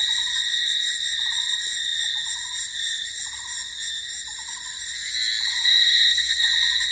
In the woods, Bird sounds, Cicada sounds
Zoom H2n MS+XY